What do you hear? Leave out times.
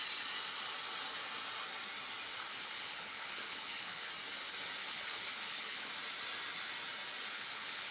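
CNC plasma cutting torch cutting steel plate: a loud, steady hiss of the arc.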